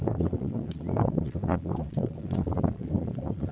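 Irregular rumbling and crackling noise on a phone microphone that is being handled and jostled while the person holding it walks, heaviest in the low end.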